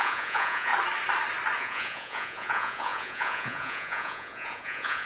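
Audience applauding: many hands clapping in a dense patter that slowly fades.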